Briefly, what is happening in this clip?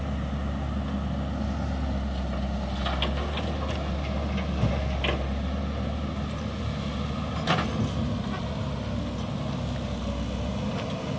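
Caterpillar tracked excavator's diesel engine running steadily under load as it digs and swings, with a few sharp knocks and clatter as the bucket drops earth into the steel bed of a dump truck.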